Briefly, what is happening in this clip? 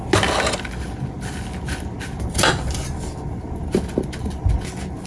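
Sparse clinks and knocks of dishes being set down and handled on a stone countertop over a low steady hum.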